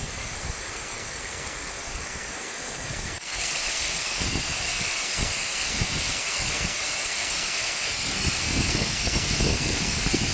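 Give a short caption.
Water of Güney Waterfall pouring down a cliff: a steady rushing hiss, with wind buffeting the microphone in irregular low gusts.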